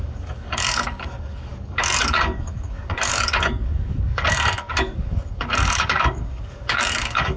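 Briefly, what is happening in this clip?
Ratchet wrench worked back and forth on the forcing screw of a bushing press tool, drawing a rubber pivot bushing into a Meritor suspension arm.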